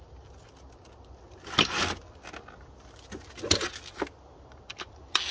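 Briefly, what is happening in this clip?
Cordless power drill run in three short bursts, its motor pitch rising and falling with each. A few sharp knocks come between the bursts.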